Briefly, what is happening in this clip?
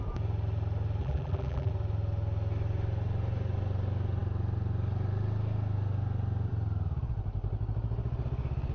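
Honda Rebel 500's parallel-twin engine running at low revs during slow-speed turns.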